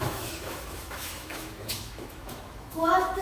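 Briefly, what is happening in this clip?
A young girl's voice calling out a few short words, with a few soft knocks and shuffling steps on a concrete floor in between.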